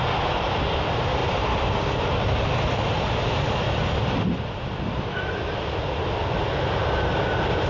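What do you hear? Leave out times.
Airliner engines running loudly as an aircraft passes at the airport, a steady roar with deep rumble.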